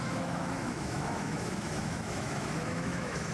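Off-road 4x4's engine running hard at fairly steady high revs under load as it climbs a muddy slope, its wheels spinning and throwing mud.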